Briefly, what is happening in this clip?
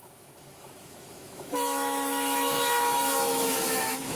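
Twin ALCO diesel locomotives hauling an express, growing louder on approach.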